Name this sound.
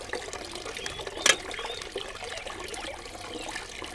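water feature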